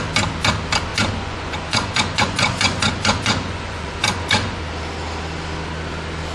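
About seventeen sharp light taps in three quick runs, three or four a second, the last two the loudest: the head of a Clausing milling machine being tapped over by hand to tram it, nudging it until the two dial indicators line up.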